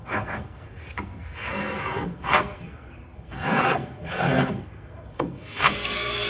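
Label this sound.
bandsaw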